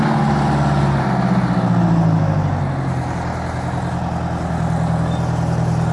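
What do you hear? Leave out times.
Michigan Clark 175-A wheel loader's diesel engine running under load.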